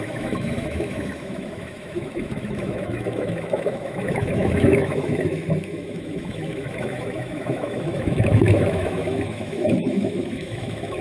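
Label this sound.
scuba bubbles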